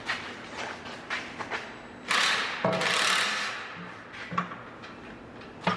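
Heavy metal thuds and knocks from bolting roller baskets onto a farm implement, with a loud rush of noise from about two and a half to three and a half seconds in.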